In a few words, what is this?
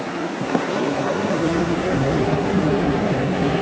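ocean waves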